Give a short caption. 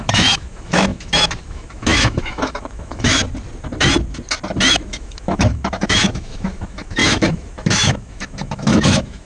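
Milwaukee cordless drill/driver running in short bursts with a high whine, again and again, as it backs sheet-metal screws out of a range's steel back panel.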